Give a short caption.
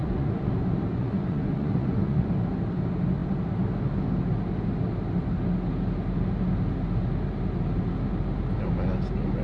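Steady in-cabin road noise of a car driving at a constant speed: a low, even rumble of tyres and engine.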